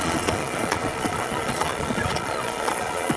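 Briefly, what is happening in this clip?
Warthog feeding at close range: faint, irregular small clicks and rips as it crops short grass and roots in the soil with its snout.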